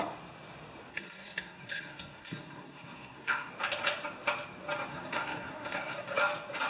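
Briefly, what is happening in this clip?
Small metallic clicks and clinks from hand work on a pressure washer's gasoline engine: a few separate clinks early.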